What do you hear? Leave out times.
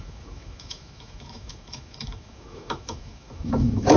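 Scattered small clicks and taps of pliers and plastic parts being handled at a 3D printer's hotend carriage.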